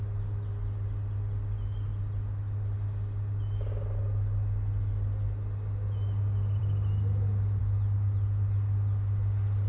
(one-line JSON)
{"title": "all the mornings of the ... - mar 12 2013 tue", "date": "2013-03-12 08:24:00", "latitude": "46.56", "longitude": "15.65", "altitude": "285", "timezone": "Europe/Ljubljana"}